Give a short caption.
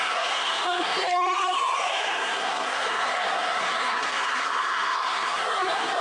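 Spectators at a swimming race cheering and shouting.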